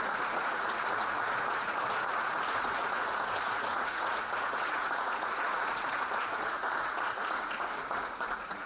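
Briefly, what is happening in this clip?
Audience applauding.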